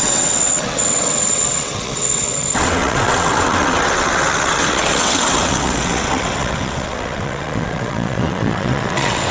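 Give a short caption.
Street traffic noise.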